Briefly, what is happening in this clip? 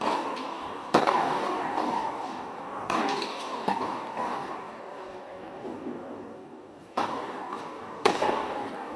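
Tennis rally on an indoor hard court.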